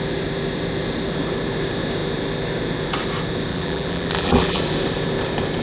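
A six-turn 30-gauge nichrome wire e-primer, coated in dried smokeless powder and acetone slurry, ignites on 24 volts. About four seconds in there is a sudden fizzing burst with a sharp snap, dying away within about a second, over a steady low hum.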